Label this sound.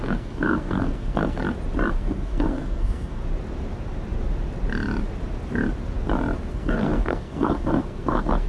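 pig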